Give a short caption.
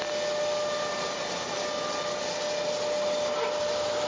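Pellenc Selectiv' Process Vision optical grape destemmer-sorter and its feed conveyor running.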